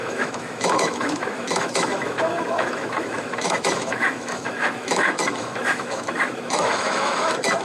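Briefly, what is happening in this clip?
Cricut Explore Air 2 cutting machine drawing with a fine-point pen on cardstock: its motors run steadily as the pen carriage and rollers move, with frequent sharp clicks at irregular intervals.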